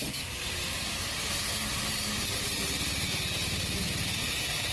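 Angle grinder cutting into a tractor's sheet-metal roof canopy: a steady, even hissing grind, with a fast low throb running underneath.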